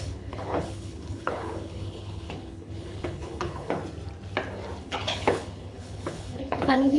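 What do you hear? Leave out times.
Spatula stirring thick, saucy macaroni in a nonstick frying pan, with irregular scrapes, soft squelches and knocks against the pan.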